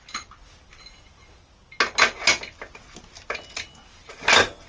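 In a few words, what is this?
motorcycle wheel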